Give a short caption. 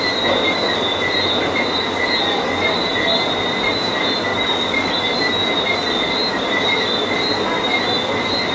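Steady night-time chorus of small calling animals: a high shrill at two pitches, pulsing slightly, over a constant background hiss.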